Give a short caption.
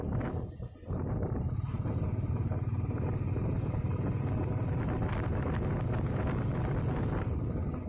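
A vehicle driving along a rough mountain road: steady engine and road noise.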